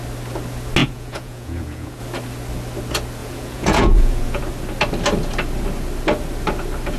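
A vintage record changer cycling over a steady low amplifier hum: a few sharp clicks, a loud clunk about three and a half seconds in, then lighter mechanical clicks as the tone arm lifts and the record drops.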